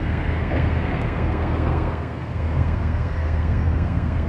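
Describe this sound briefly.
EMD G-16 diesel-electric locomotive's two-stroke V16 diesel engine running with a steady low drone, growing gradually louder over the stretch.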